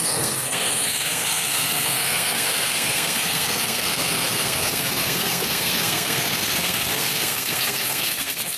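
A batch of about eleven strobe light fireworks burning at once: a loud, dense fizzing hiss with rapid crackle that starts suddenly, holds steady, then thins out over the last second or so and stops.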